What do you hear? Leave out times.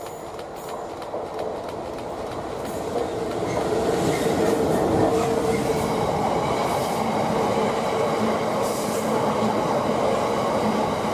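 Freight train passing through a station on the near track.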